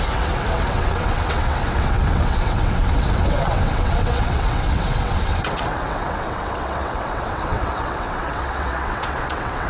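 Heavy truck diesel engine running steadily at idle, a low rumble, with a faint high whistle over it in the first half and a few sharp clicks or knocks in the second half.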